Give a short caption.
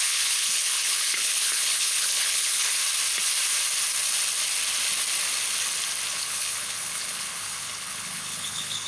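Ginger-garlic paste sizzling in hot oil in a clay pot, stirred with a metal perforated ladle that clicks and scrapes against the pot.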